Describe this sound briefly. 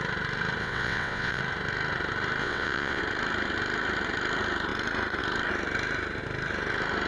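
Remote-controlled two-stage gas snowblower engine running steadily close to the microphone as the machine clears snow.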